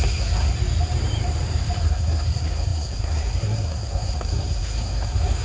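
Outdoor ambience of a steady high-pitched insect chorus, with a faint note pulsing a few times a second, over a continuous low rumble.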